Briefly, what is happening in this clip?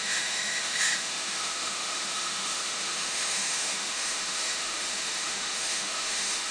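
Electric wood lathe running steadily while a hand chisel cuts the spinning wooden workpiece.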